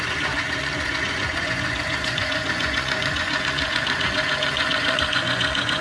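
Motor-driven oil wear test rig running steadily without load, its shaft turning in fresh oil, with a constant whine over the mechanical hum.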